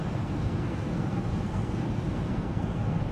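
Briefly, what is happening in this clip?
Car driving on a snow- and slush-covered road, heard from inside the cabin: a steady low rumble of engine and tyres with road hiss.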